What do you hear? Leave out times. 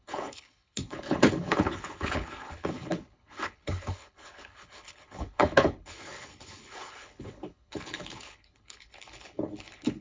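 Handling noise from ring-light and tripod parts: a few sharp clicks and knocks.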